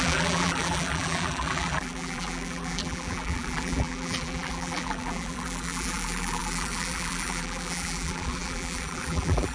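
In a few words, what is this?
backhoe loader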